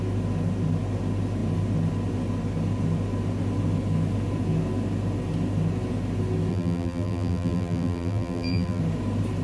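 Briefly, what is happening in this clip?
Cornley K-Lite 3 electrolyte analyser running a sample measurement: a steady machine hum with a regular low pulsing, and a few faint short high beeps.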